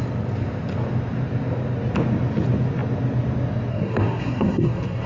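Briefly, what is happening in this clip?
A butcher's knife knocking on a plastic cutting board as fat is trimmed from raw strip steaks, and the steaks being set down and handled: about a dozen short sharp knocks at irregular intervals, over a steady low hum.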